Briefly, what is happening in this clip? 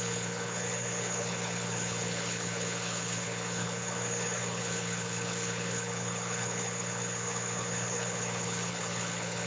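Bench grinder motor running steadily while an engine valve from a Honda F23A1 cylinder head is held against its spinning wheel to scrub off carbon deposits.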